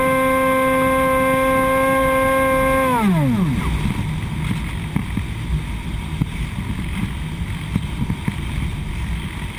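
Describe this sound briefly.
Hawk Sky RC plane's electric motor and propeller in flight, with wind rushing past the wing-mounted camera.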